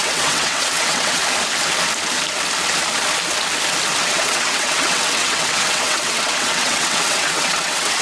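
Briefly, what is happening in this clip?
Small waterfall trickling and splashing down rocks: a steady, even hiss of falling water.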